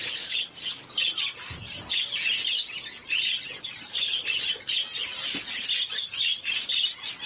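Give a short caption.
Small finches chirping and calling in a dense, continuous chorus of many overlapping short high calls, as in a busy aviary.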